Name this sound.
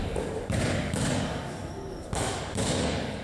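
thud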